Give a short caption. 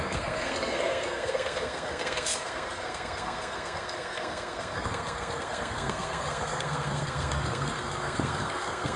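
Metal-spinning lathe running while a hand-held steel tool presses a spinning aluminium blank over its form to shape a cooking pot: a steady machine noise of motor and metal rubbing, with a few sharp clicks.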